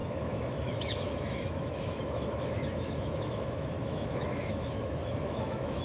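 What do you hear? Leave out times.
Birds calling over a steady low rumble.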